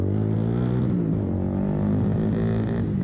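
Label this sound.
motorcycle exhaust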